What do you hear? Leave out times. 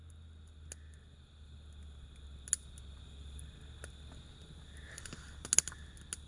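Wood campfire crackling, with irregular sharp pops and snaps.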